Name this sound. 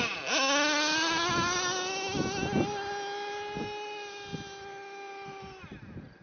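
RC nitro engine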